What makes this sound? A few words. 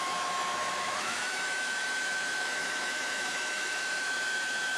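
hair dryer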